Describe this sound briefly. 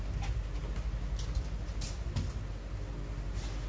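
A small cardboard product box being opened and handled, giving scattered clicks and short rustles of packaging.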